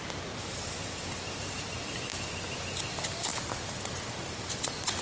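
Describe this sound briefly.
Knife whittling a wooden stick: irregular, sharp cutting and scraping strokes, a dozen or more, over a steady background hiss.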